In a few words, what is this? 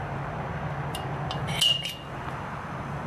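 metal tools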